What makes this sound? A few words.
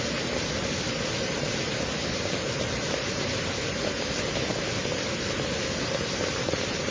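waterfall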